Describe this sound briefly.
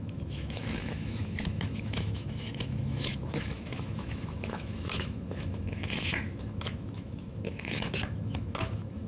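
Pokémon trading cards being handled and laid out by hand.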